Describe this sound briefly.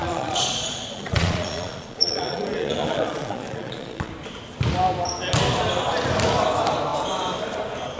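A basketball bouncing and thudding on a hardwood gym floor again and again, mixed with players' voices and calls echoing in a large hall, and short high squeaks.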